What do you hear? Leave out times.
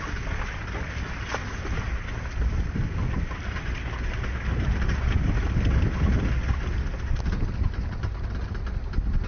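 Safari vehicle driving on a rough dirt track: a steady low engine and tyre rumble with wind buffeting the microphone.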